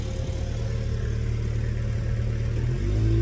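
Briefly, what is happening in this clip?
Truck engine running at low speed as the truck rolls its tyre over a polymer AR-15 magazine lying on dirt.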